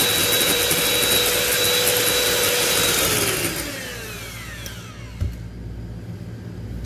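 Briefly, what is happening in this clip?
Electric hand mixer running steadily with a whine, its beaters whipping cream in a glass bowl.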